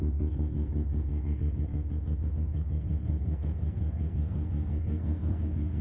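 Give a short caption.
Mazda RX-7 (third-generation FD) rotary engine idling close by, a loud, steady low drone with no pauses.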